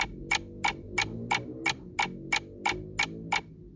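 A clock ticking: sharp, evenly spaced ticks, about three a second, that stop shortly before the end.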